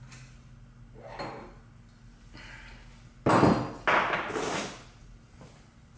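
Metal hand tools and parts clanking while the table handle is taken off a milling machine's power feed: a few faint knocks and a scrape, then two loud metallic clatters about three and a half seconds in, half a second apart.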